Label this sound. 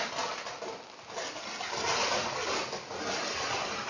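firecrackers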